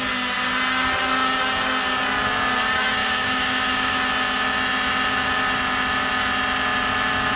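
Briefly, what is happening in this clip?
Hubsan X4 H501S quadcopter's brushless motors and propellers whining steadily in flight, a dense buzzing drone whose pitch wavers slightly as the throttle shifts.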